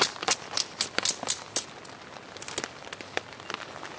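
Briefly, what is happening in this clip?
Small hatchet chopping down along an upright stick of wood to shave off kindling.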